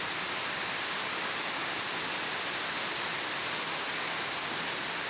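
Heavy rain pouring onto a paved surface: a loud, steady hiss of countless drops splashing.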